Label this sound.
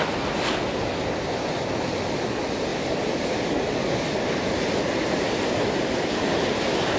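ocean surf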